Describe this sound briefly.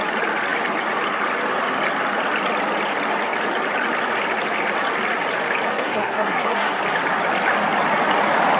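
Steady, unbroken rush of flowing water.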